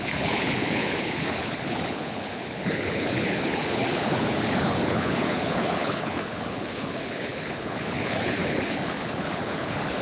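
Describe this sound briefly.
Small sea waves breaking and washing up a sandy shore.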